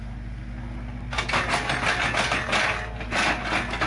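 Komatsu PC45 mini excavator's diesel engine running steadily under a hydraulic load. From about a second in, a run of rapid, irregular clattering and scraping lasts about three seconds as the bucket digs mud and debris out of the trench.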